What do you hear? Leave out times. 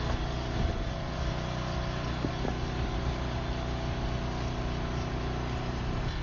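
Small gasoline engine of a hydraulic log splitter running steadily, with a few faint knocks.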